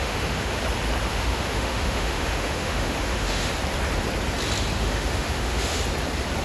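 Shallow stream water flowing over a stony bed: a steady, even rushing hiss.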